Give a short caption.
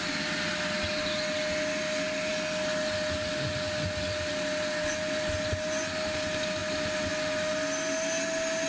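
Caramba wet-and-dry vacuum cleaner switched on.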